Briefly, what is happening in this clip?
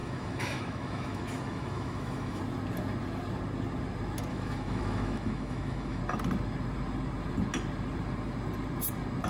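Coins clicking and dropping into the coin slot of a retro Coca-Cola glass-bottle vending machine.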